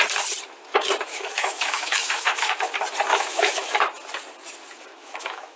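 Paper instruction sheet being handled and folded: rustling and crinkling in a quick run of crackles, loudest about half a second in.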